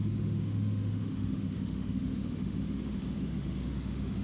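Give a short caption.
Triumph Stag's 3.0-litre V8 engine idling steadily.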